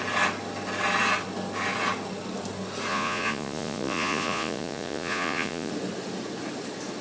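Electric pet clippers running with a faint steady hum while their blades rasp through a dog's tail fur in repeated strokes, roughly one a second.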